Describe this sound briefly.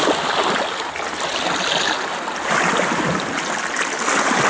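Sea water washing and sloshing against shoreline rocks, a steady rushing with small surges.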